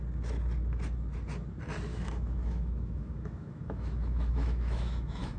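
Small scissors scraping and snipping through the paper seal stickers on a cardboard smartphone box, several short strokes, over a steady low rumble.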